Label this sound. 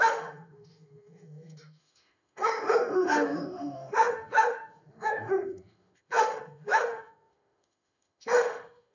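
dog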